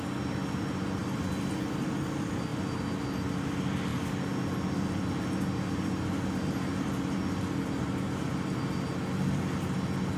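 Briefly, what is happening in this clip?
MAN Lion's City Euro 6 city bus idling while stationary, its six-cylinder D0836 diesel running steadily with a constant whine over the engine note.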